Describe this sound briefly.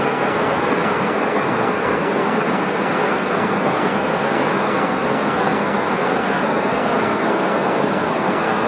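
Airliner engines running with a steady, loud roar.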